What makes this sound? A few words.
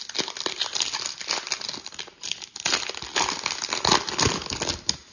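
foil wrapper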